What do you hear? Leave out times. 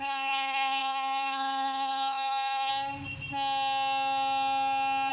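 WDP4D diesel locomotive sounding its air horn in two long, loud blasts.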